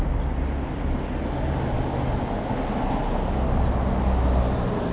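Street traffic noise: a vehicle passing, the steady rumble swelling toward a peak about four seconds in and then easing off.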